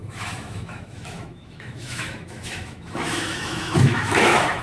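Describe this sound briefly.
Paper rustling as the pages of a thick spiral-bound file are flipped over by hand.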